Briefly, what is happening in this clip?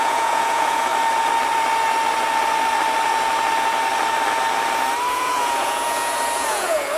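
Ryobi 40V HP brushless 20-inch cordless chainsaw cutting through a wet oak log: a steady, high electric motor whine with the chain running through the wood.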